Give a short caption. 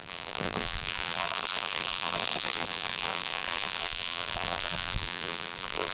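Unboxing a PC tower case: cardboard box flaps and polystyrene end caps scraping and rubbing as the case is slid out, with the clear plastic bag around it crinkling and a few knocks between bursts of rustling.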